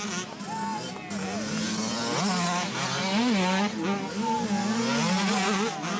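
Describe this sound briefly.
Several 65cc two-stroke motocross bikes revving through the corners, engine pitch rising and falling again and again as riders roll off and open the throttle.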